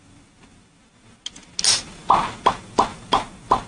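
After a second and a half of near silence, one sharp click, then a run of about six short pops at roughly three a second.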